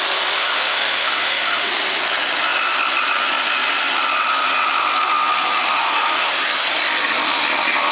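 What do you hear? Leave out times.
Jigsaw running steadily as its blade cuts a curved live edge through a thick wooden slab countertop.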